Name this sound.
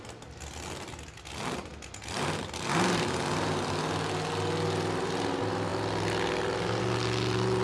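monster truck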